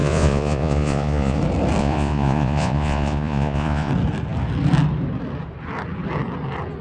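F-35A Lightning II's single Pratt & Whitney F135 turbofan passing at high speed and fading away. The jet noise thins to a fainter low rumble about halfway through.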